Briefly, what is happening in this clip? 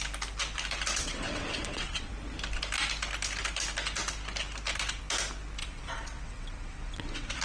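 Typing on a computer keyboard: uneven runs of keystroke clicks with short pauses between them, over a faint steady low hum.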